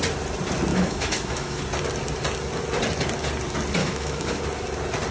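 A metal spatula scraping and clacking against an aluminium wok while stirring fried rice with shredded cabbage. The scrapes and clicks come at an irregular pace, with one sharper clack about a third of half a second in, over a steady sizzle.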